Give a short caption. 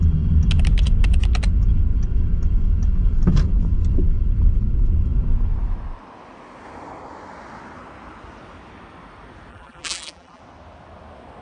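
Steady low rumble of road and engine noise inside a moving car's cabin.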